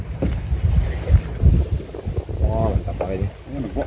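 Low, steady engine drone with wind buffeting the microphone, a few dull knocks, and a short voice about two and a half seconds in.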